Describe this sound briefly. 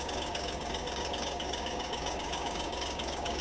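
A pompong boat's engine running steadily under way, with a fast, even beat.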